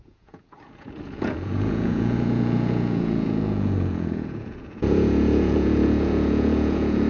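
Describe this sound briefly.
Suzuki four-stroke outboard motor running: it revs up and back down.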